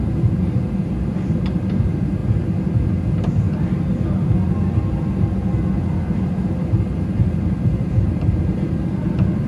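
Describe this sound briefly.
A steady low hum runs throughout.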